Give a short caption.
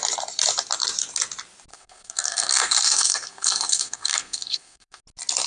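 Foil Pokémon card booster pack wrapper crinkling and crackling as it is handled and worked open by hand.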